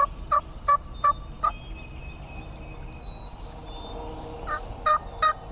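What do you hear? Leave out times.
Turkeys calling.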